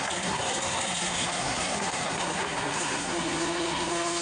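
Radio-controlled monster trucks racing over plastic and plywood ramps, with scattered sharp clacks of wheels hitting the ramps and landing. A steady engine-like hum runs underneath.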